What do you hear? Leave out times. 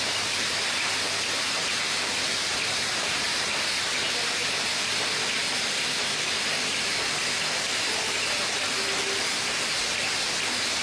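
Automatic cap lining machine running, heard as a loud, steady, even hiss with no clear rhythm.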